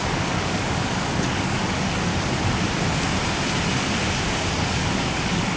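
Steady wind noise, an even rushing hiss with no breaks.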